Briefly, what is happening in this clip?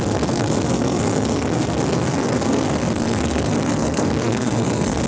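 Airliner's jet engines at takeoff power, heard from a cabin seat by the wing: a steady, loud rushing noise with faint engine tones through it, through the takeoff run and lift-off into the climb.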